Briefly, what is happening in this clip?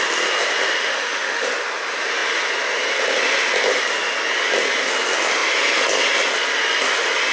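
Electric hand mixer running steadily through a thick, lumpy batter in a stainless steel bowl, its motor whirring with a faint high whine, while the beaters knock and scrape irregularly against the bowl.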